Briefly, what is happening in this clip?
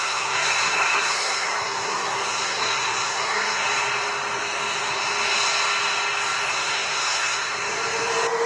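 Lockheed F-22 Raptor's jet engines running at idle on the ground.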